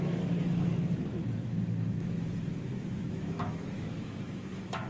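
Steady rumble and hiss from the wood fire under a large karahi of mustard oil, with two short clinks about three and a half seconds in and again near the end.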